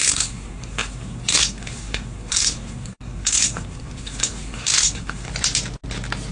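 Clutch collar of a cordless drill-driver being turned by hand: short bursts of ratcheting clicks, about eight over the seconds, as the torque setting is backed off and the collar is moved to drill mode.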